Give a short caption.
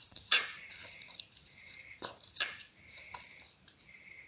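A spoon stirring thick chickpea flour batter in a bowl: irregular clicks, knocks and short scrapes of the spoon against the bowl.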